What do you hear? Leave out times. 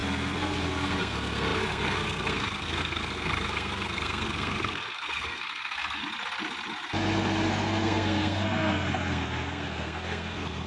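Sonalika DI-50 RX Supreme tractor's diesel engine working hard under load, pulling up a muddy bank with its front wheels lifting. Its pitch rises and falls as it is revved, and the sound breaks off abruptly a couple of times.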